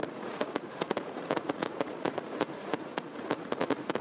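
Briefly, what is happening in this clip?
Fireworks display going off: a dense, continuous crackle packed with many sharp pops, starting suddenly.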